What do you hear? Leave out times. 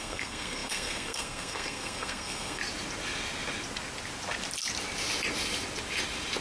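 A person chewing fried shumai, with soft mouth noises and scattered light clicks of chopsticks against a ceramic bowl.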